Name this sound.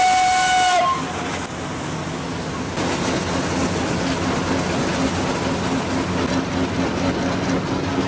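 steam traction engine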